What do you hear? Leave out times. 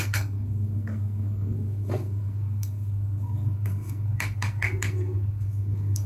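Small plastic doll accessories clicking and tapping as they are handled and set down on a table, in scattered clusters of sharp clicks over a steady low hum.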